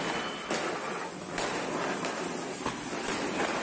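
A string of firecrackers going off in a rapid, unbroken crackle, with a few sharper cracks now and then.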